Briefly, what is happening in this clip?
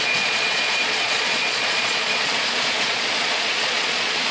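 Lionel O gauge model freight train rolling over three-rail track.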